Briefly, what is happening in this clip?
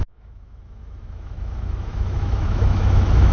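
A tractor's diesel engine drawing near, its note rising and falling several times with the throttle.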